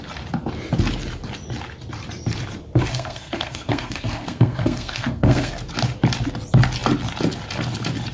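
Wooden stick stirring a thick slime mixture with styrofoam beads and baking soda in a plastic bowl: irregular taps and scrapes of the stick against the bowl, with a few louder knocks in the second half.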